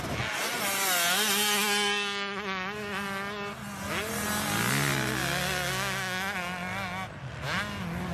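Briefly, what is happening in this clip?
Motocross dirt bike engines revving as the bikes ride the track, several at once.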